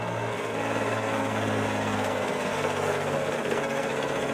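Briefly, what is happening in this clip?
Tractor-powered wood and cotton-stalk cutting machine running, a steady engine hum under a loud rough grinding noise as branches are shredded.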